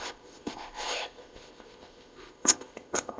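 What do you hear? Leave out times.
A chef's knife chops aubergine on a wooden cutting board in quick runs of sharp strikes.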